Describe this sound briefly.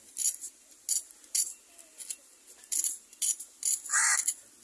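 A run of light clicks and scrapes from a small knife working vegetables by hand.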